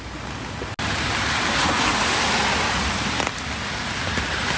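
Steady rain hiss, rain falling on wet pavement and an umbrella overhead. It steps up louder about a second in.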